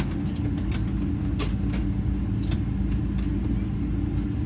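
Cabin noise of a Boeing 777-200ER taxiing: a steady low rumble from the engines and airframe with a low hum, broken by irregular clicks and knocks.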